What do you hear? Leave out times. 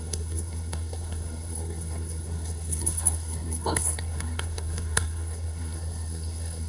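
A steady low rumble runs under everything, with a few faint clicks and jingles from the dog's leash and collar hardware as the dog walks at heel.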